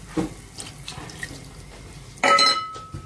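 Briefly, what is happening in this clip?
Wooden spatula stirring and scraping wet chicken curry masala in a nonstick pot, in many short strokes.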